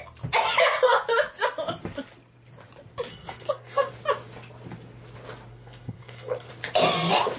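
Two women laughing and giggling in bursts, with a short burst of laughter again near the end.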